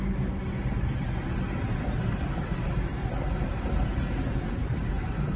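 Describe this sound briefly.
Steady low rumble of a car inside its cabin, idling and creeping forward in stop-and-go traffic, with a faint engine hum.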